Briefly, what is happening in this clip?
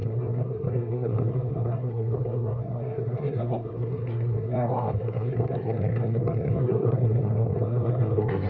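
Steady low rumble of wind and road noise on a bicycle-mounted camera.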